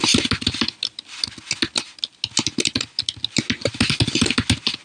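Fast typing on a computer keyboard: a quick run of key clicks, several a second, with a brief pause about a second in, as a new password is typed and then retyped.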